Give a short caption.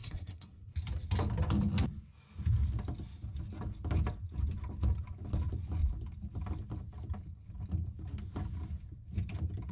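Tongue-and-groove pliers and hands clinking and knocking on brass compression nuts as braided stainless-steel supply hoses are unscrewed from the sink's shut-off valves. Irregular clicks and scrapes of metal and hose handling.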